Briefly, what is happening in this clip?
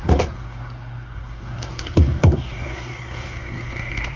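Scattered metallic clicks, knocks and rattles as copper wires and tools are handled in and around a metal junction box, in clusters with pauses between, over a steady low hum.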